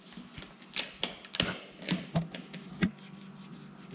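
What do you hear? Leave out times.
Tint film crinkling and clicking as fingers tuck and press it around a car tail light.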